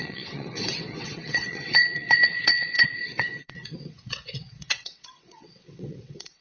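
Pestle pounding in a small metal cup, each strike giving a ringing clink, about three a second. The pounding stops about three and a half seconds in, leaving a few faint taps.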